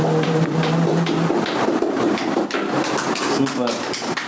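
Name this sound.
applause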